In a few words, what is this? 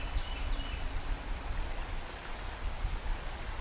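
river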